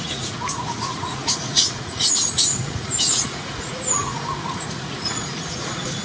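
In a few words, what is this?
animal calls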